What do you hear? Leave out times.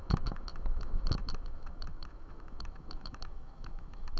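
Riding a scooter: wind rumbling on the microphone, with rapid, irregular clicking and rattling throughout.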